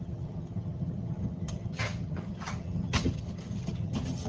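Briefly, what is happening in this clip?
Scattered light knocks, taps and scrapes of a plastic pastry mould and dough rounds being handled on a granite countertop.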